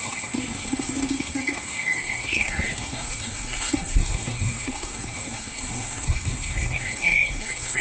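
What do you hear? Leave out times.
Water running steadily, with a few short high chirps now and then and a steady high-pitched hum.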